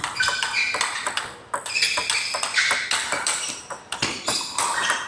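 Table tennis rally: the celluloid-type plastic ball clicks back and forth off the players' bats and the table in a fast, irregular run of sharp hits, with brief high pings.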